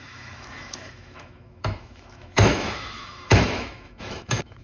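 Sledgehammer blows on the cast-iron apron of a lathe: two heavy metal strikes about a second apart, each ringing briefly, then a couple of lighter knocks. They are blows to drive out a stuck slider rod.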